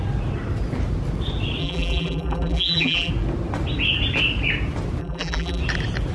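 Small birds chirping in short high bursts, some falling in pitch, the loudest about two and a half seconds in, over a faint low background hum.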